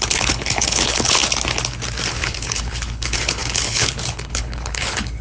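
Plastic shrink wrap crinkling as it is handled and pulled off a spiral-bound game book: a dense run of crackles, busiest in the first two seconds and thinning out toward the end.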